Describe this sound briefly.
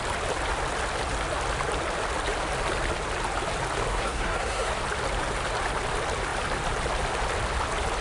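Forest stream flowing: a steady rush of running water.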